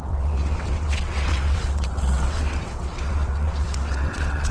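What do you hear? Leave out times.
Clumps of soil being broken apart and rubbed between gloved hands, giving scattered small crumbling clicks and rustles over a steady low rumble.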